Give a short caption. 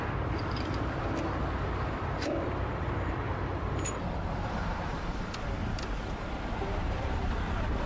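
A steady low rumbling noise with a few sharp metal clicks.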